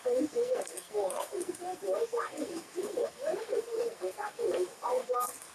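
A young child's voice making a run of short, wordless, wavering grunting sounds, several a second.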